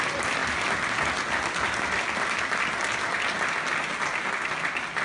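Theatre audience applauding steadily, the clapping dying away near the end.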